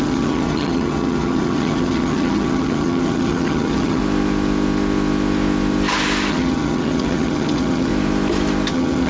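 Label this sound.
electrical hum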